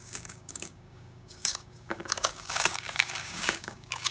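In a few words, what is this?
coins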